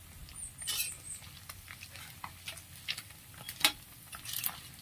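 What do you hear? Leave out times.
Battered shrimp deep-frying in hot oil in a steel wok, sizzling steadily, while a metal spatula stirs and knocks against the wok in sharp clicks.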